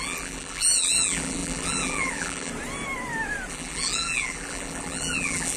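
Newborn kitten mewing: a string of short, thin, high-pitched cries, each rising then falling in pitch, repeated about once a second, sometimes in quick pairs.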